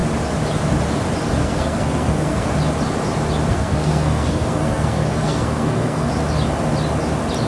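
Outdoor background: a steady low rumble with small birds giving short high chirps every second or so.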